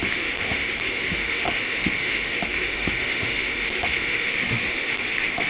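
Small hobby servo motor whirring steadily, with irregular light clicks as keypad keys are pressed.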